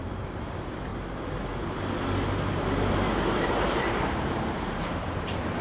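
Motor vehicle noise swelling to a peak about four seconds in and then easing off, over a steady low engine hum.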